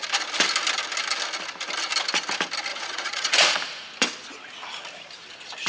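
Foosball play on a Bonzini table: the ball clacking off the figures' feet and the walls, with rods knocking against the bumpers in an irregular string of sharp clicks and knocks. There is a brief rush of dense clatter about three seconds in, then a sharp knock.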